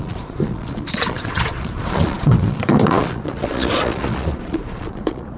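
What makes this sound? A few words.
boat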